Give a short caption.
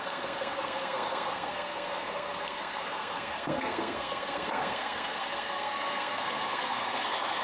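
2004 Sterling LT9500 plow truck's diesel engine idling steadily.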